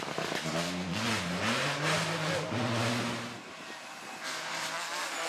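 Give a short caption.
Rally car engines revving hard on a gravel stage, several passes one after another.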